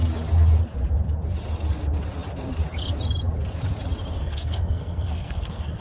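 Aerosol spray paint can hissing in bursts with short pauses between them, over a steady low hum.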